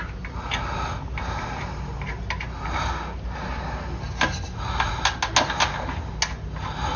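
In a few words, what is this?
breathing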